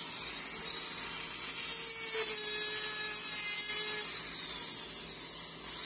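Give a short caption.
A few faint clicks of a metal hand instrument scraping a plaster dental model.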